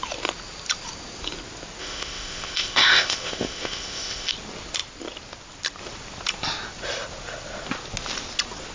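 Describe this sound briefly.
A person biting and chewing crisp star gooseberries.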